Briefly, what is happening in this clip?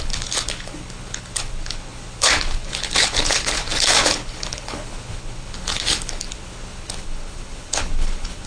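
Foil trading-card pack wrappers being torn open and crinkled by hand: a series of short, sharp rips and crinkles at irregular intervals.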